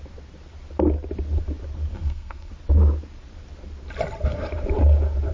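Muffled underwater sound through a diver's camera: a steady low rumble of water moving past, with dull knocks about half a second in and about two and a half seconds in, and more water noise building toward the end.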